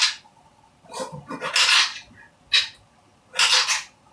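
Kitchen knife scraping and slicing on a cutting board: a short rasp about once a second.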